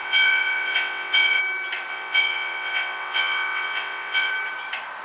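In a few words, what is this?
crossing bell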